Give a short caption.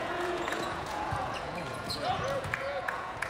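A volleyball rally: sharp thuds of the ball being served and hit, over a steady murmur of voices.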